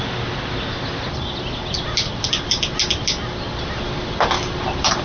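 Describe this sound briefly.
A single sharp click.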